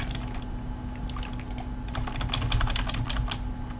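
Computer keyboard typing: a few scattered keystrokes, then a quick run of keystrokes about two seconds in, over a faint steady electrical hum.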